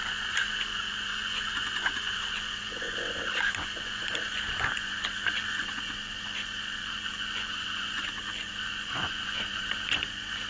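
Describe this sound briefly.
Small electric gear drive of a homemade plastic solar tracker running with a steady whir.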